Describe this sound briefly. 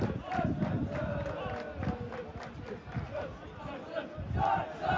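Football crowd chanting on the terrace, many voices holding a sung chant over the general crowd noise at a match that has just kicked off.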